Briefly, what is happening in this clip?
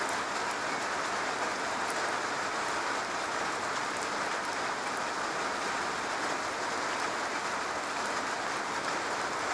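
Steady rain falling on a garage roof: an even, unbroken wash of drops, with a few sharper drop ticks now and then.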